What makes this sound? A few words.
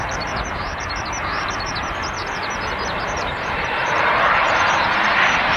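jet airliner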